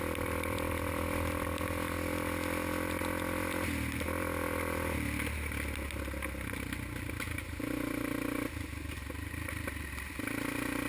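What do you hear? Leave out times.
Quad (ATV) engine running under throttle from the rider's seat, its pitch stepping up and down several times with throttle and gear changes. Short knocks and clatter from the machine on the wet, rough trail.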